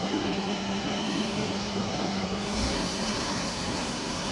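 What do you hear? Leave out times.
A W7 series Shinkansen standing at the platform with its doors open, its air-conditioning and onboard equipment giving a steady rushing noise with a low hum.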